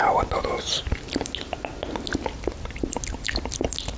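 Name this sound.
chip eating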